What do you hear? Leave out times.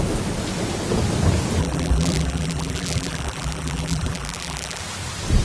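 Steady rain with thunder.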